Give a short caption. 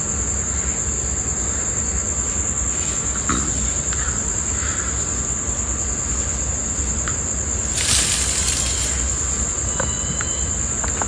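Night insects trilling in one unbroken, steady high-pitched drone over a low rumble.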